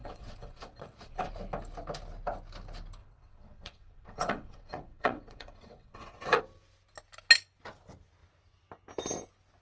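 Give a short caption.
Hand-tool work on the underside of a Piaggio Ape 50: a metal wrench and parts clink, knock and rub in irregular bursts with short pauses.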